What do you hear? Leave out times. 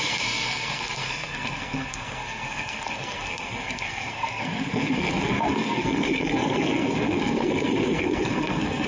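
Scuba regulator breathing heard underwater.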